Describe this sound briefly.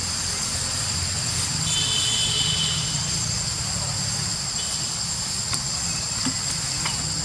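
Steady insect chorus in the forest canopy, a continuous high buzz at two pitches, over a low background rumble.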